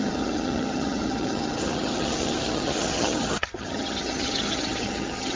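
Pressure washer spraying water over a steady motor-pump hum. The spray and hum cut out for a split second about three and a half seconds in, then start again.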